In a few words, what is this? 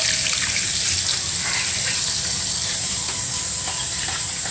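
river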